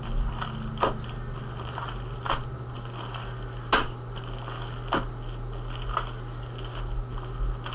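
Fluffy slime being kneaded and pulled apart by hand, giving sharp wet pops and clicks about every second or so as it sticks and tears, over a steady low hum.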